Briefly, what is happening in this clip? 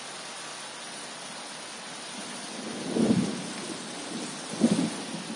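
Heavy rain pouring steadily onto a swimming pool and its deck, an even hiss.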